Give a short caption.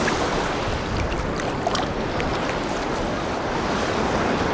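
Small sea waves lapping and splashing against a camera held at the water's surface, with a few brief droplet ticks and wind on the microphone.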